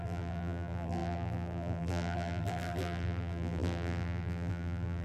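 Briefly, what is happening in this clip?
Inline hockey play: irregular sharp knocks and clacks of sticks and a puck on the plastic rink floor, over a steady low hum.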